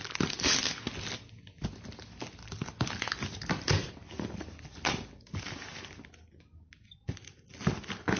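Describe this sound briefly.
Clear plastic stretch wrap on a cardboard shipping box crinkling and tearing in irregular bursts as it is pulled open by hand.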